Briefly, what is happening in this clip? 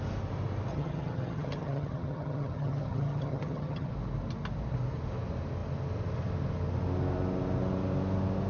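Steady road and engine rumble inside a car driving on a highway.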